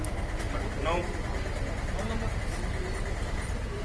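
A steady low rumble, like a vehicle engine running nearby, under brief snatches of voices, one short utterance about a second in.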